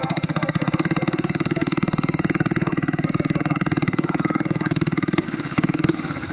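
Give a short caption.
Small motorcycle engine running steadily with rapid, even firing pulses.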